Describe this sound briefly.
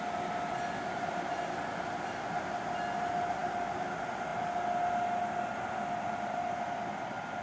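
MARC HHP-8 electric locomotive giving off a steady high-pitched whine as it moves slowly past.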